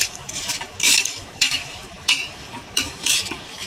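A perforated metal ladle stirring raw rice into masala-coated chicken in a pressure cooker pot: gritty scraping swishes through the rice, with four sharp clinks of metal on the pot's side.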